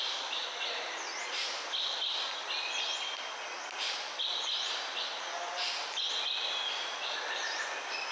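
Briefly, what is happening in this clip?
Small birds chirping in the surrounding trees: many short, high chirps and brief whistles overlapping, over a faint steady background hiss.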